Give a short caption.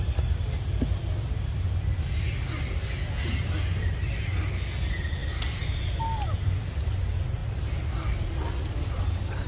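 Forest insects droning steadily in two high continuous tones over a low rumble.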